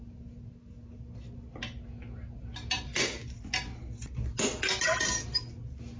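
Metal clicks and clinks as a wire coat hanger is worked with needle-nose pliers: one sharp clink about three seconds in, then a quick run of clinks around five seconds.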